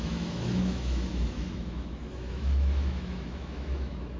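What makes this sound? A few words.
vehicle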